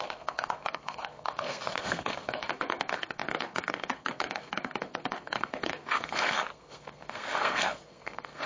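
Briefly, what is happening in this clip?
Long fingernails tapping and scratching on a cardboard tarot card box as it is handled and turned.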